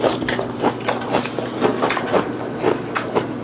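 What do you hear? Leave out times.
Close-miked chewing of a big mouthful of vinegar-cured mackerel and radish sprouts.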